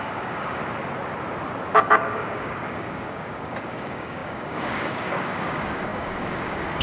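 Steady city traffic noise, with a car horn giving two quick toots about two seconds in.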